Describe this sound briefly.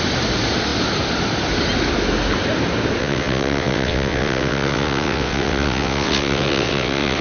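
Steady wash of ocean surf on a sandy beach, mixed with a low rumble of wind on the microphone.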